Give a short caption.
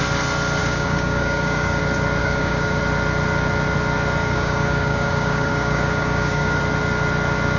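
Zakandra tracked wood chipper running at working speed.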